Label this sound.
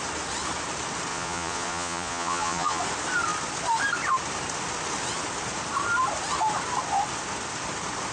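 magpie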